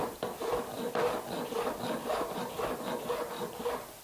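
Chef's knife slicing zucchini into chunks on a plastic cutting board: an irregular run of knocks as the blade goes through the flesh and taps the board, several a second, the sharpest about a second in.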